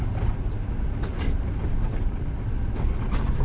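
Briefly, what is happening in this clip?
Vehicle driving on a paved road: a steady low rumble of engine and road noise.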